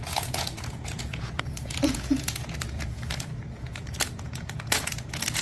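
Plastic snack bag crinkling and rustling in the hands, with many scattered short crackles.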